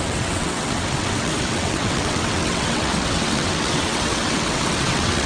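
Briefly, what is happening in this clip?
Sogi Falls, a very wide waterfall spilling over dark boulders, and the white-water rapids below it: water rushing steadily.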